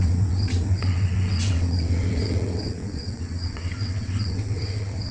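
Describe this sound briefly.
An owl hooting from the trees, over a rapid, evenly pulsing insect chorus and a steady low hum.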